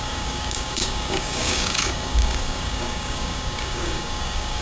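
A few faint clicks and one soft low thump over a steady background hum.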